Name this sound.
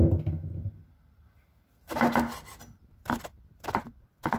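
knife chopping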